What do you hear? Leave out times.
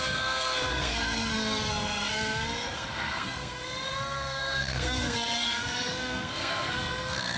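Goblin RAW 700 Nitro RC helicopter flying, its nitro glow engine and rotor blades running hard. The pitch keeps swinging up and down as it manoeuvres.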